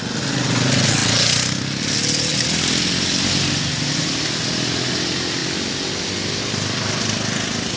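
Street traffic: motor vehicle engines running steadily, with a motorcycle passing close about half a second in.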